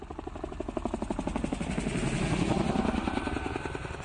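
MV-22 Osprey tiltrotor flying overhead with its proprotors tilted up, the rotors beating in a fast, even rhythm. It grows louder to a peak about three seconds in, then eases slightly.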